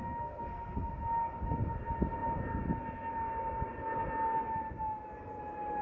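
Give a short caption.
General Electric GE90 turbofans of a Boeing 777 climbing out after takeoff, singing: a clear high fan whine that slowly falls in pitch over a low rumble.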